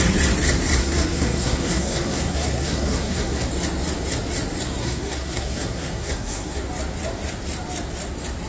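Diesel locomotive's engine rumbling low as it runs past, fading steadily as it draws away, while passenger coaches roll by with a rapid, regular clicking of wheels on the track.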